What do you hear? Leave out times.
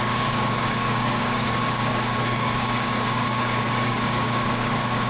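Steady hiss of a glassworking bench torch burning, with a constant low hum and a faint high steady tone underneath.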